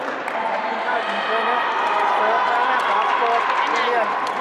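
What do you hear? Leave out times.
Sepak takraw rally: sharp knocks of the ball being kicked and struck back and forth, over voices calling and shouting throughout.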